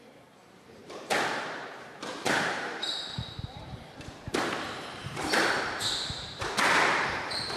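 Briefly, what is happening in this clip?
Squash rally in a hall.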